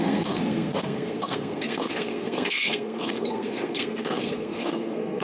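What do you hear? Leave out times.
Arc (stick) welding on a motorcycle muffler.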